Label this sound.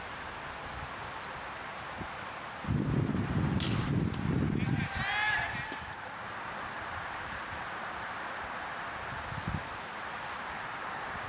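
cricket bat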